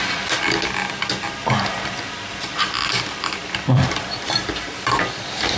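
Scattered light clicks and clinks of the metal wire guard and plastic parts of a 1970s AEPI desk fan being handled and pried at during disassembly, with a few soft knocks.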